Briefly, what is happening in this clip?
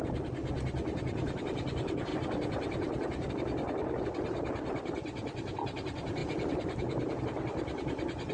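A fishing boat's motor running with a steady rumble.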